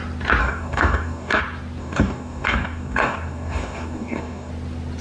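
Chef's knife chopping tomatoes on a plastic cutting board: about seven sharp knocks, roughly two a second, stopping after about three seconds, with one faint tap later.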